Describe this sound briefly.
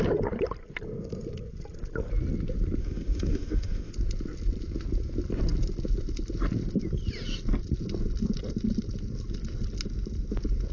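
Underwater sound through a speargun-mounted camera: a steady low rush of water with scattered small clicks.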